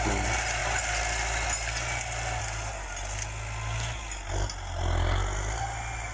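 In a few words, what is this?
tractor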